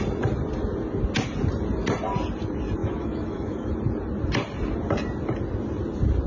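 Steel cleaver chopping cooked meat on a thick round wooden chopping block: about five sharp, irregularly spaced chops, with a few lighter knocks near the end.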